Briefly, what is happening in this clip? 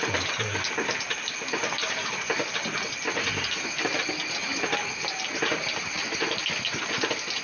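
Water poured in a steady stream over small cleaned fish on a taro leaf, rinsing them.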